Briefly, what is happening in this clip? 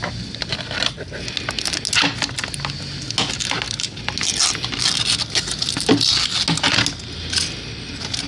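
Clear plastic gift-box packaging crinkling and crackling as it is handled and opened, with irregular sharp crackles coming in quick clusters.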